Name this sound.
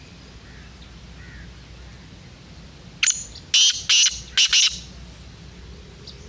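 black francolin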